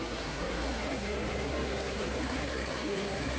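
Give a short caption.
Daewoo Solar 50W wheeled mini excavator's diesel engine running steadily while the machine digs, its pitch shifting a little with the hydraulic load.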